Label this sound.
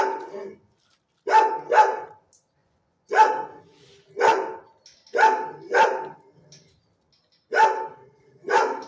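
dog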